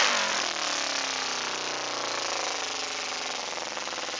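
2008 Kawasaki Ninja 250R's parallel-twin engine blipped once, its revs falling slowly over about two seconds and settling into a high idle. The slow drop back to idle is the rev problem that the owner hopes a carburettor rejet will cure; the bike runs rich after an aftermarket exhaust and air filter.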